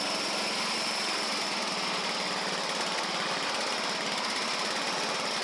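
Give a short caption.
1979 Roper lawn tractor's 8 hp engine running steadily, loud and close.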